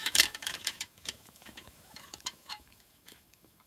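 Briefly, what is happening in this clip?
Small plastic and diecast toys being handled on a bed.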